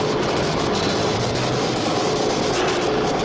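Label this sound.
construction machinery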